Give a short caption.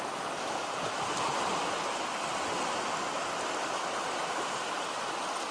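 Baltic Sea waves washing onto a sandy shore: a steady rush with some wind.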